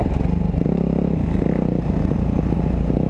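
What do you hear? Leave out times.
Dirt bike engine heard from on board, its revs rising and falling again and again as the throttle is worked along the trail.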